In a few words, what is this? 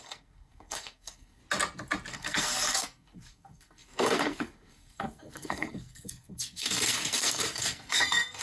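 ratchet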